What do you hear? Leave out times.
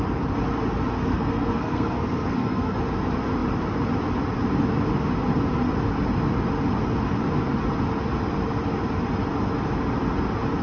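Steady cabin noise inside an Airbus A220-300, its Pratt & Whitney geared turbofans running: a constant rush of airflow with a low engine drone and hum, unchanging throughout.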